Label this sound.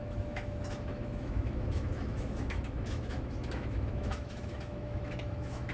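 clothes dryer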